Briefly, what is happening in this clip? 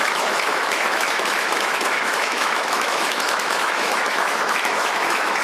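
A hall full of people applauding steadily: dense, even clapping from a seated audience.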